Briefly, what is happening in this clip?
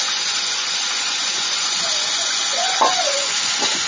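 Chopped meat frying in a steel kadai over a gas flame: a steady sizzle and hiss.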